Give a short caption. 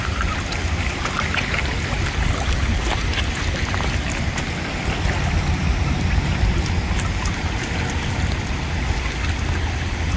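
Shoreline ambience.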